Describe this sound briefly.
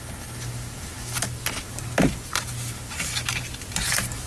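Scattered light clicks and taps as small craft pieces (paper, clear acrylic and stamping tools) are handled and set down on a stamping platform, over a faint steady low hum.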